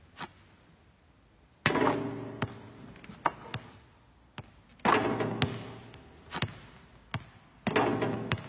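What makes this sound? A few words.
knock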